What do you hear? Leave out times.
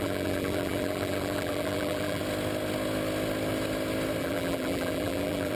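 Junior sprint car's engine running hard at racing speed, heard from onboard the car.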